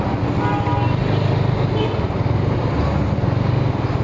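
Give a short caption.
Busy city road traffic heard from a bicycle.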